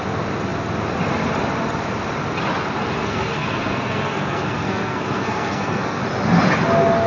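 Steady mechanical rumble and hum of sugar-mill machinery running. A thin steady whine sets in near the end.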